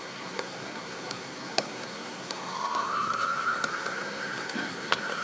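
An emergency vehicle siren starts about two and a half seconds in, rising slowly to a held wail and then beginning to fall. Under it, heavy rain hisses steadily, with scattered sharp ticks of small ice pellets striking.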